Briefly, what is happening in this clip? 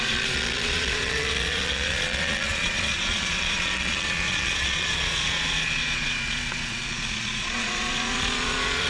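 2015 Yamaha R1's 998 cc crossplane inline-four running at riding speed, its pitch rising and falling repeatedly, with several sudden drops, under a steady rush of wind.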